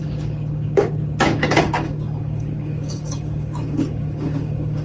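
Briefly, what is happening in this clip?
Glass canning jars knocking against the metal of a pressure canner as they are set in.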